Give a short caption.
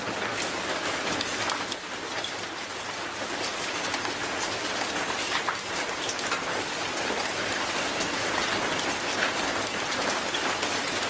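Steady rain falling on wet concrete and an old rusty metal gate: a dense, even hiss made of countless small drop ticks.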